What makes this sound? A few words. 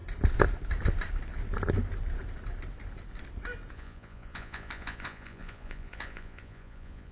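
toy gun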